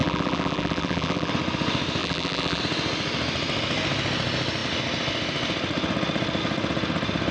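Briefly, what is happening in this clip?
Small single-cylinder engine running steadily at a constant speed, belt-driving a brass plunger pressure-washer pump.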